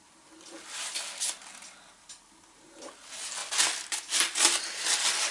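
Light rustling and crinkling of a paper tissue handled in a gloved hand. The rustles are scattered at first and come thicker from about three and a half seconds in.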